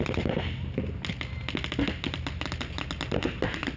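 Paintball markers firing: rapid strings of sharp pops, several guns overlapping, keeping up throughout.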